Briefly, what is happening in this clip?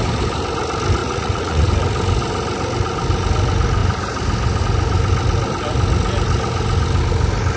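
Blue Ford tractor's engine running steadily at low revs while it pulls a mounted plough through the soil.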